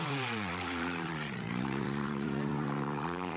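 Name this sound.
car engine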